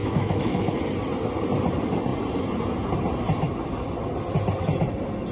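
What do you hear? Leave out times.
RER C double-deck electric commuter train running past on the tracks, its rumble and wheel noise growing steadily louder.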